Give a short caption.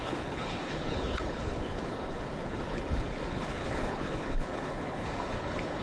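Steady wash of water at the shoreline with some wind.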